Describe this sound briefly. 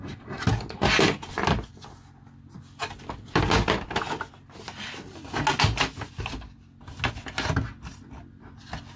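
Sheet-metal cover of a Sony BDP-S185 Blu-ray player being worked loose and slid off its chassis: an irregular run of metallic knocks, clunks and short scrapes.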